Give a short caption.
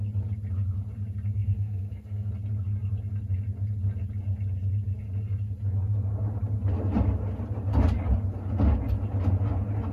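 Siemens iQ700 front-loading washing machine in its main wash: the drum tumbles a load of shirts through water with a steady low hum and irregular sloshing and thudding.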